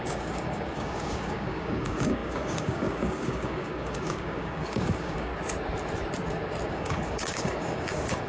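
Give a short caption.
Light, scattered clicks and taps of plastic-sleeved photocards being handled and slipped into a binder's clear plastic pocket pages, coming in irregular little clusters over a faint steady hiss.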